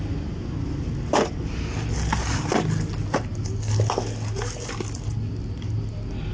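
Plastic-wrapped chocolate boxes and packs being handled and set down, with crinkling of plastic film and about five sharp taps between one and four seconds in. A low steady hum runs underneath.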